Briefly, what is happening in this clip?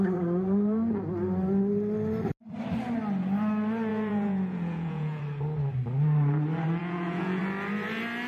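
Rally car engines revving hard as one car after another brakes into a hairpin and accelerates out.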